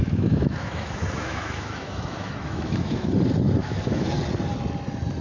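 Wind buffeting the phone's microphone on a moving motorbike, over the bike's running and road noise: a rough low rumble that eases slightly about a second in.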